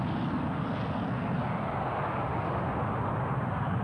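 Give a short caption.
English Electric Canberra's twin Rolls-Royce Avon turbojets at take-off power.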